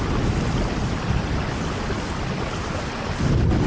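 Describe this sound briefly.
Thunderstorm.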